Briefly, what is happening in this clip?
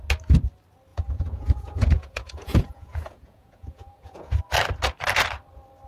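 Small plastic LEGO Technic parts and motors clicking and rattling as hands handle them and sort through plastic trays.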